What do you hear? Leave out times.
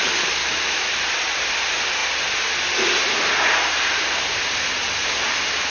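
High-pressure washer spraying water onto a car: a steady hissing spray with a steady low hum underneath.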